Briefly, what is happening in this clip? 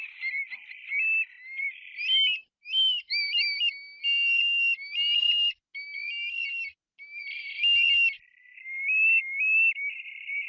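Stone-curlews calling: a dense, loud run of high whistled notes, many sliding up or down, overlapping and repeated without pause.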